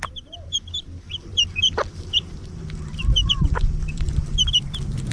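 Chickens clucking with many short high chirps, with a few sharp knocks. A low steady hum comes in about halfway.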